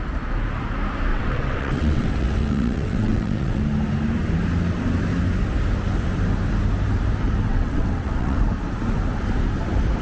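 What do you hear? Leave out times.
City street traffic: cars driving past on a multi-lane road, a steady rush of tyres and engines with the hum of single engines rising out of it now and then.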